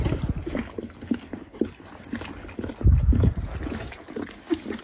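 Eleven-day-old Dalmatian puppies grunting and snuffling among quick wet smacking sounds, with a dull low thump at the start and another about three seconds in.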